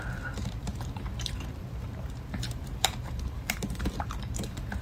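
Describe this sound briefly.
Close-up chewing and biting on tough meat that has dried out like jerky, picked off small bones by hand, with scattered sharp clicks and small crunches.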